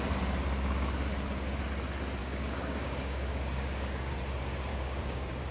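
Beach ambience: wind rumbling on the microphone over the steady wash of surf.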